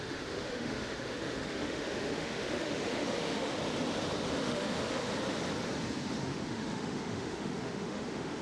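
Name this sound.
ocean surf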